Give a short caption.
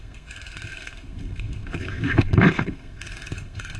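Footsteps on the leaf-littered forest floor and brush scraping against the camera and gear of a moving airsoft player.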